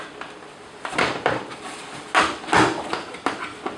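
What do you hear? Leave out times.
Scattered knocks and clicks of a melamine cabinet and its metal hinges being handled on a workbench.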